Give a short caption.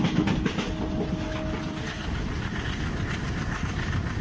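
Passenger train hauled by an ALCO diesel locomotive, heard from beside the coach while running at speed: a loud, steady noise of wheels on rail and rushing air.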